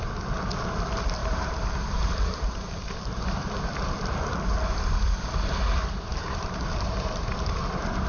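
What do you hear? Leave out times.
Wind buffeting the microphone of a body-worn camera during a snowboard descent, with the board sliding and scraping over the snow in swells that come and go through the turns.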